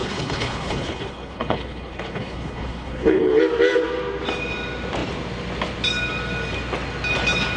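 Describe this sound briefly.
A 1920 Baldwin 0-6-0 steam locomotive running, with steady exhaust chuffing and rail clatter.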